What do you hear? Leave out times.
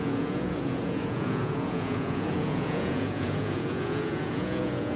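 A field of 305 sprint cars with small-block V8 engines running around the dirt oval. The several engine notes rise and fall again and again as the cars go on and off the throttle.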